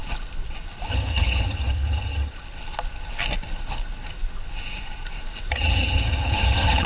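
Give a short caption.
Gentle water lapping and sloshing, with scattered small clicks and knocks from handling fishing tackle.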